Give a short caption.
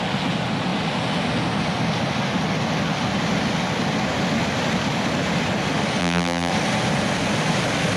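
Steady, even noise of heavy farm machinery running: a combine harvesting corn, with a tractor and grain cart running alongside.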